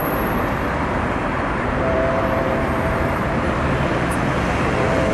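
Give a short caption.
Steady road traffic noise from many cars running along a multi-lane city boulevard.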